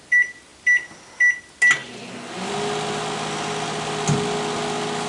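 Microwave oven keypad beeping four short times as the cooking time is keyed in, then the oven starting up about one and a half seconds in and running with a steady hum. A single click comes a little before the end.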